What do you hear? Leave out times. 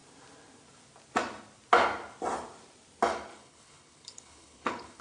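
Steel slotted spoon scraping and clinking against a frying pan as it stirs whole-wheat flour roasting in ghee.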